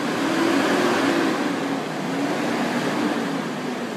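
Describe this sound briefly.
A car engine running steadily, with a low hum that wavers in pitch over a constant noisy rush.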